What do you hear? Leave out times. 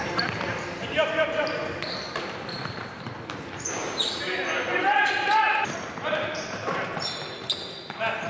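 Live sound of an indoor basketball game in a reverberant gym: a ball bouncing on the hardwood, sharp short impacts, and players' voices calling out.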